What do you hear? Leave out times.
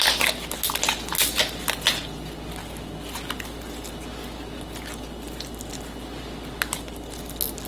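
Sticky white slime being pressed, peeled off a marble countertop and kneaded by hand.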